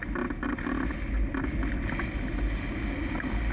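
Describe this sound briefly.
Wind rushing and buffeting over the glider-mounted camera's microphone as a towed hang glider launches and climbs.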